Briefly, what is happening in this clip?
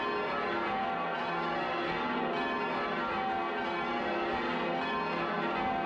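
Ring of ten church bells being rung down, heard loud and close inside the bell chamber: the bells strike one after another in continuous overlapping rounds as their swing is lowered from full circle to rest.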